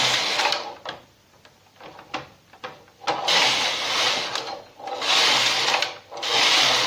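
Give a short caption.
Knitmaster 324 knitting machine carriage pushed by hand back and forth across the needle bed, knitting rows of stockinette.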